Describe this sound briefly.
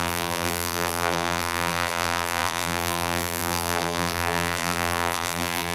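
Automatic battery shrink-sleeve wrapping machine running: a steady mechanical clatter from its pneumatically driven mechanism.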